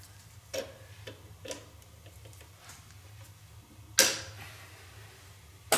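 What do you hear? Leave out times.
Irregular small clicks and taps of hands working old wires and wire connectors in a metal ceiling junction box.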